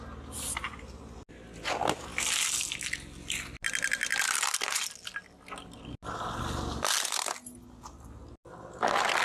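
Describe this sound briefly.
Car tyre crushing plastic objects such as bottles and toys.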